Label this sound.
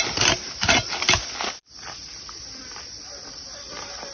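hoe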